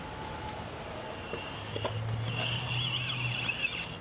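City street traffic: a motor vehicle running, with a low steady hum that comes up about two seconds in and fades just before the end, and a thin high whine over the second half.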